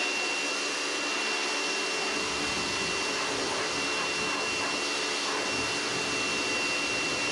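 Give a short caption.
Kärcher electric pressure washer running steadily, its pump motor giving a steady high whine under the hiss of the water jet spraying a motorcycle.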